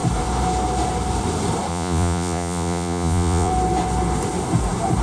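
Automatic tunnel car wash running: spinning cloth brushes scrub a car amid water spray and the steady noise of the machinery, with a faint whine that comes and goes.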